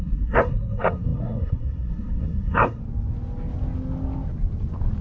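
A dog barking three times, short sharp barks about a second in and again near the middle, over a steady low rumble.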